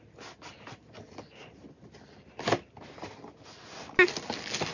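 Small fingers scratching and picking at the sealed lid of a cardboard toy box, as a child tries to open it: scattered faint scrapes and taps, with louder rustling about four seconds in.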